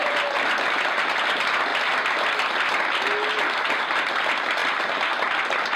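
Small audience clapping and cheering, with a shout fading out at the start and a brief voice about halfway; the clapping eases slightly near the end.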